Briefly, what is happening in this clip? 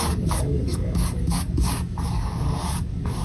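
Large paintbrush scrubbing acrylic paint onto a canvas in many quick back-and-forth strokes, a scratchy rubbing.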